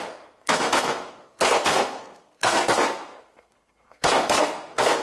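Semi-automatic pistol fired in quick pairs of shots, the pairs about a second apart, with a longer pause before the last two groups; each shot trails off in a short echo.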